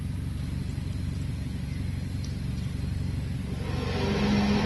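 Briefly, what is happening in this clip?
The unexplained 'trumpet sound in the sky' recorded in Hawaii: a low, steady rumbling drone.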